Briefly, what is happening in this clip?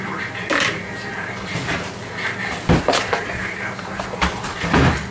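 Several sharp knocks and bumps of things being handled in a kitchen.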